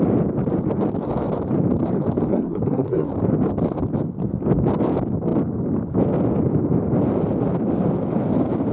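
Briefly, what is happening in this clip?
Wind buffeting the camera microphone: a steady, fluttering low rush of noise.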